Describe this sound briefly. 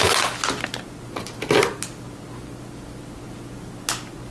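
Plastic dog-treat pouch and paper packing crinkling and rustling as they are handled in a cardboard box. Scattered light rustles and taps come first.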